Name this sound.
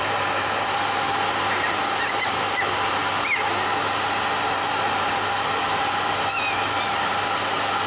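puppy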